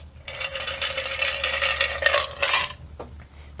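A stirred martini poured from an ice-filled mixing glass through a strainer and a fine mesh strainer into a cocktail glass. There is a steady stream of liquid for about two seconds, with ice and metal clinking, then a few light clicks near the end.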